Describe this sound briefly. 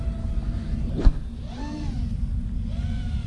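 Small FPV quadcopter's motors whining, with a steady low rumble; the pitch rises and falls with the throttle.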